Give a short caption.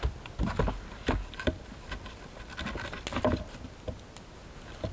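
Irregular wooden knocks and thuds as split logs are set down and stacked one on another between stakes to build a log wall.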